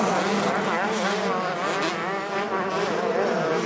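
Several 125cc two-stroke motocross bikes racing on the track, their engines buzzing, rising and falling in pitch as the riders open and close the throttle.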